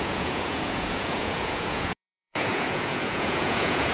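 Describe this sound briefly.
Rushing water of a mountain stream cascading over rocks in a narrow gorge, a steady rush.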